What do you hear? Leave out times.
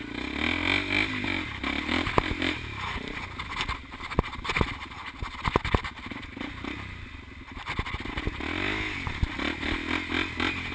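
Dirt bike engine being ridden on a rough trail, its pitch rising and falling again and again as the throttle is opened and closed. Frequent knocks and rattles from the bike run under it, heard from on board.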